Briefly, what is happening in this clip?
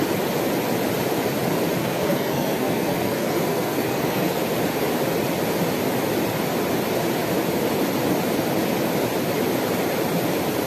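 Shallow mountain river rushing over rocks: a steady, even rush of water.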